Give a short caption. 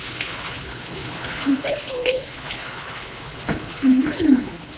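Handheld shower head spraying water over a dog's coat in a bathtub, a steady rushing hiss. Short sounds of a voice come and go over the spray.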